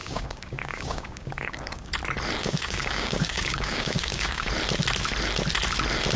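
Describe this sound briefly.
A dense, jumbled mass of many overlaid copies of the same eating sounds: wet squelching, crunching and scraping, all playing on top of one another.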